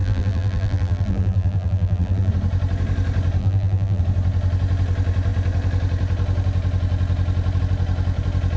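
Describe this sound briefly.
Kawasaki Ninja motorcycle engine running at low speed as the bike rolls and slows.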